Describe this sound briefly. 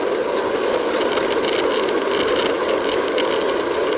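Wind and road noise on a camera riding on a racing bicycle at speed in a pack, with a constant dense rattle of small clicks and knocks from the bike and its mount over the road surface.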